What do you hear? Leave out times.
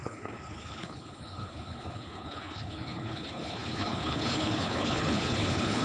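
Hitachi diesel-electric locomotive running light with no cars.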